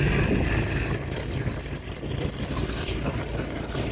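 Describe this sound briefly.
Wind buffeting the microphone.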